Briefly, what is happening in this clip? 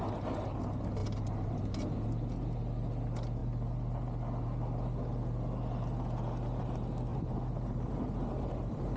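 A 1999 Chevy Suburban's engine runs steadily under load while its straight-blade plow pushes snow, over a constant noisy hiss.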